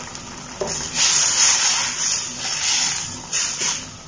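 Watery fish head curry gravy boiling hard in a steel pot, stirred with a wooden spoon: a bubbling hiss that starts with a light knock about a second in, swells, then fades near the end.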